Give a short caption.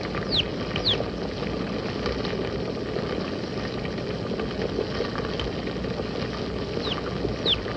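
A chick peeping.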